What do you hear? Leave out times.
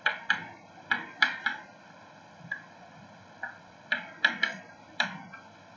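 Chalk writing on a chalkboard: a string of short, irregular taps and strokes as letters are written.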